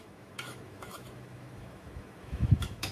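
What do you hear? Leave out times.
Kitchen utensils clinking and scraping against a glass plate and a pot as a cube of butter is scraped off the plate into the chocolate cream.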